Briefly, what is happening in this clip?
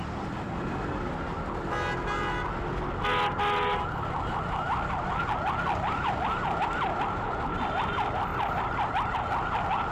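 Siren sounding with a fast warble over steady engine and road rumble from riding in traffic.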